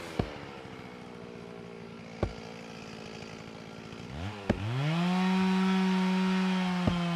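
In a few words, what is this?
chainsaw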